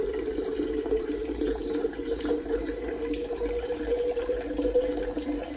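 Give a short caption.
A thin stream of water pouring into a glass jug, the splashing note rising slowly in pitch as the jug fills.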